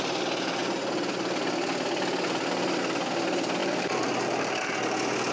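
Woodmaxx MX8600 PTO wood chipper, driven by a compact tractor, chewing up a pine limb: a steady grinding rattle over the tractor engine's hum.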